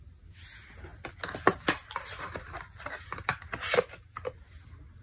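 Tarot cards being handled as the next cards are drawn out: a soft papery rustle about half a second in, then a run of quick, irregular clicks and taps of card stock sliding against card for about four seconds.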